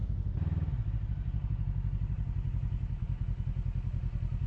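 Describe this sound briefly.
Side-by-side UTV engine running steadily at low revs while crawling a rough trail.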